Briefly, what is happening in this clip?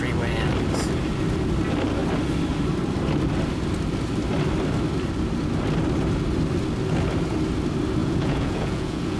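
Cabin noise of a car driving on a wet highway in the rain: a steady low rumble of tyres and wind, with rain ticking on the windshield and the wiper sweeping.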